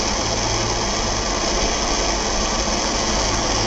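Primus No.71 petrol pressure stove burning, its vaporising burner giving a steady, even hiss.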